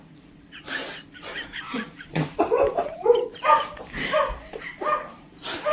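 A woman's stifled laughter behind her hand: short pitched bursts with puffs of breath through the nose, coming in a string after a near-silent first second.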